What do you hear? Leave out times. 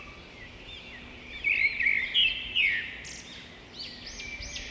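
Small birds chirping and singing in repeated bursts of quick, high notes, with a faint steady hum underneath.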